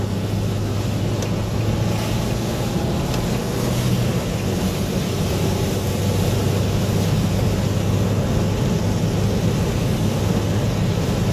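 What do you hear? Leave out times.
Car heard from inside the cabin while driving on a wet road in the rain: a steady engine hum under the hiss of tyres on wet asphalt.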